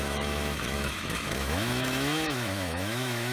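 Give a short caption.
Stihl 066 and Stihl 088 chainsaws running at full throttle on a double-ended Alaskan mill, ripping an oak log through an 87-inch bar. The engine pitch keeps sagging and recovering.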